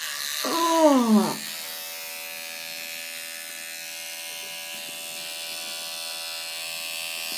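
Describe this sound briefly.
Electric toothbrush buzzing steadily while brushing teeth.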